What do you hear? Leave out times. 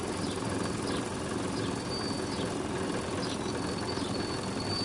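RC hydraulic excavator (Lesu PC360) working: its hydraulic pump runs with a steady hum while the boom, bucket and direct-drive slew motor move, with a thin high whine that keeps breaking off and dipping briefly in pitch.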